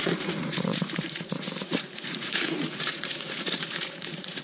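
Gloved hands rummaging through a bin of wire and tools, crinkling a paper packet, with scattered sharp clicks and clinks of the gear.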